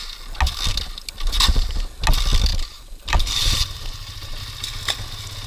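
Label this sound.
motorcycle engine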